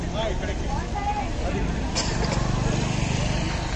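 Busy outdoor market ambience: scattered voices of people talking in the background over a steady low rumble. A sharp click comes a little after two seconds, followed by a low steady hum for about a second and a half.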